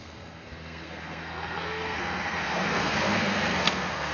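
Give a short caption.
A motor vehicle's engine running steadily with road and wind noise.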